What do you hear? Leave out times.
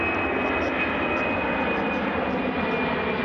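Boeing 747-400's four jet engines at climb power passing overhead: a loud, steady jet noise with a high whine that slowly falls in pitch and sweeping tones as the aircraft goes over.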